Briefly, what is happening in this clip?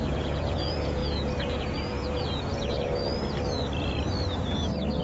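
Birds singing continuously, a rapid stream of high chirps and warbles, over a low steady drone.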